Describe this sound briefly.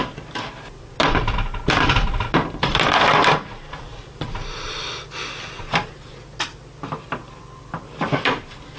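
Pieces of a stacking desk letter tray being handled and pushed together by hand: irregular knocks, clicks and clatters with rubbing and rustling between them.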